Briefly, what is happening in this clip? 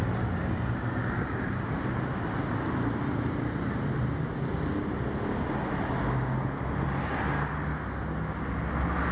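Steady road traffic: engines running with vehicles passing, several louder pass-bys standing out now and then.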